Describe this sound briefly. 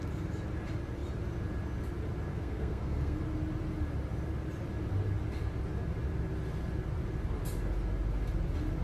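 Inside a LiAZ 5292.71 city bus under way: a steady low rumble of drivetrain and road.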